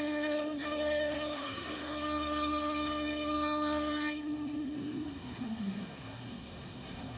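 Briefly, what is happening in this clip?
Router spindle of a Weeke Venture 2M CNC machining center whining at a steady high pitch.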